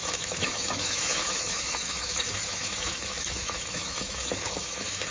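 Hot oil and ghee sizzling steadily in a pressure cooker as green chillies, garlic and ginger fry, with a wooden spoon stirring and giving a few faint clicks against the pot.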